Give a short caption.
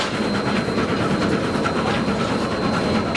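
A steam-powered vehicle running steadily, heard from its cab: a continuous rapid mechanical clatter with a thin, steady high-pitched tone over it.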